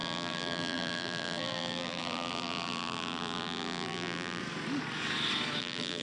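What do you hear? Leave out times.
Radio-controlled model helicopter in flight: a steady whine from its engine and rotor with several tones stacked together.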